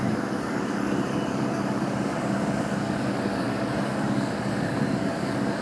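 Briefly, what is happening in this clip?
Water taxi's engine running steadily under way, a constant drone with a faint high whine over a steady rushing noise.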